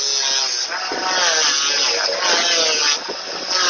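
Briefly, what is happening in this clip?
Powertec bench grinder with a cloth buffing wheel running as a motorcycle front hub is pressed against it. Its whine sags in pitch and recovers over and over as the part is pushed in and eased off, with several short rasping bursts.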